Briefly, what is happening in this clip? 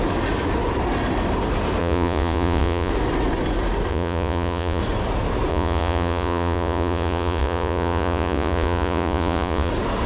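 Loaded freight cars of a trash train rolling past: a loud, steady rumble and rattle of steel wheels on rail, with some clickety-clack and a faint steady ring from the wheels.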